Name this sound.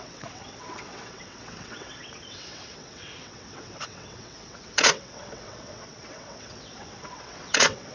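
camera shutter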